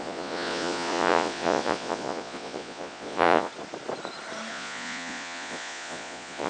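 Street traffic going by out of view, with gusts of wind buffeting the microphone in sharp irregular bursts, the strongest about three seconds in and again near the end.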